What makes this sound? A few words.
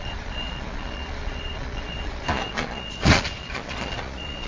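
reversing alarm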